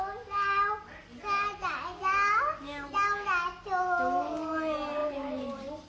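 A young child singing a short tune in a high voice, in phrases, ending on a long held note that slides down.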